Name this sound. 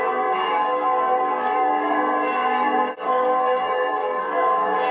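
church bell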